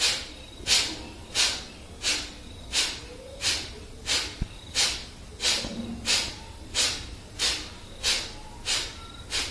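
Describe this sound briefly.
Kapalbhati breathing: a woman's short, forceful exhalations through the nose, each a sharp puff of air, with the inhale left passive and unheard.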